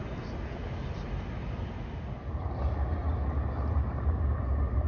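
Steady rushing noise of a passing train, then, after a change about two and a half seconds in, city street noise with a low hum.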